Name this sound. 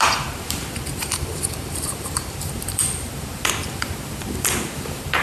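plastic container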